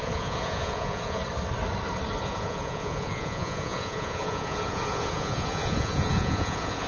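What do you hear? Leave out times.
Rebuilt Battle of Britain class steam locomotive 34053 Sir Keith Park drawing slowly into the station with its coaches, growing louder as it approaches. Wheels and brakes squeal in several steady tones over the rumble of the train.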